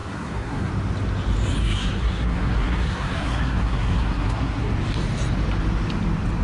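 A low engine hum runs steadily and grows louder about one and a half seconds in. Scattered small clicks from eating the roast chicken sound over it.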